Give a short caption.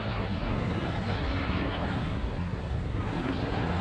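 Wind buffeting the camera's microphone on a skier moving fast down a run.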